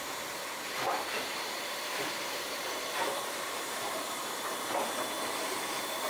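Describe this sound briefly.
JNR Class D51 steam locomotive D51 200 running light.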